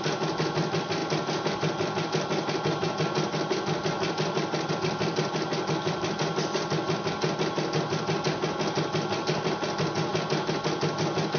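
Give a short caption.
CNY E900 computerised embroidery machine stitching a design, its needle running in a rapid, even rhythm.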